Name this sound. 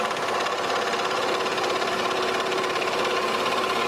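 scroll saw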